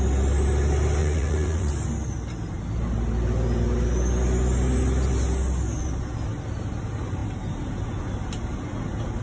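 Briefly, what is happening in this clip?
Emissions-deleted, tuned Cummins ISX inline-six diesel of a Peterbilt 388, heard from the cab pulling under load in four long swells with lighter spells between. A high whistle rises and falls with three of the pulls.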